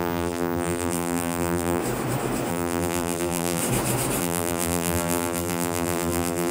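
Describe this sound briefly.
Wooden comb drawn through short hair against the scalp: a faint, continuous scratchy rubbing.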